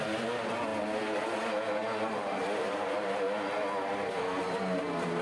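Motorcycle engine running inside a steel-mesh globe of death, its pitch rising and falling continually as the rider circles the sphere.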